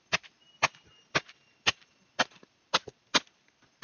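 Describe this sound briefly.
Machete chopping at the furry rhizome of a golden chicken fern (cu li), stripping off its hairy coat.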